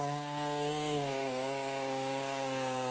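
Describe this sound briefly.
Two big two-stroke chainsaws, a Stihl MS 881 and a Holzfforma G660, running at full throttle through an oak log, their engine pitch dipping and recovering as the chains bite.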